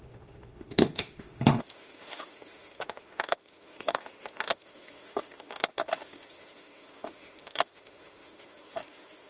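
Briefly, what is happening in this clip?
A hand-squeezed plier stapler fastening a leather seat cover along its edge.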